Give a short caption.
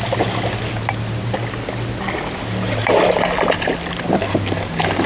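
Bass thrashing and splashing at the water's surface while being fought in on a topwater frog.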